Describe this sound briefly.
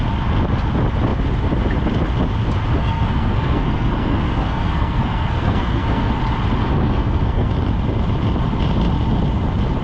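Steady wind rush and low buffeting on a GoPro microphone riding on a racing bicycle at speed, mixed with tyre and road noise, with a thin steady whine underneath.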